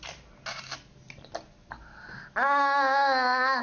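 A child drinking from a plastic water bottle, with soft sucking clicks and gulps. Then, about two and a half seconds in, a voice holds one loud, steady note for just over a second.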